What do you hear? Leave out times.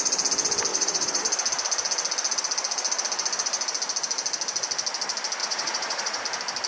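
Steady, high-pitched chorus of insects trilling, the loudest sound throughout.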